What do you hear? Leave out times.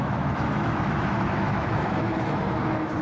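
Highway traffic with a tractor-trailer passing close by.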